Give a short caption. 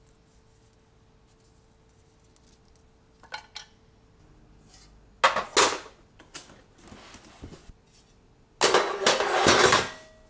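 Grey sheet-metal panels being lifted out of a cardboard box and set down on a wooden workbench: a few light clicks.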